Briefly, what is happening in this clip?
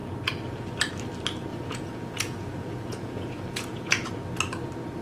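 Close-up wet mouth clicks and smacks of chewing barbecue ribs.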